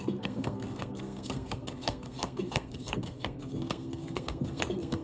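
A deck of oracle cards being shuffled by hand: quick, irregular card clicks and flicks, several a second.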